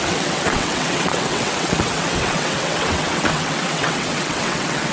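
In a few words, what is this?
stream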